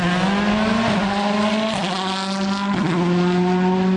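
Rally car's engine accelerating hard past: its note rises, then drops sharply at gear changes about two and three seconds in.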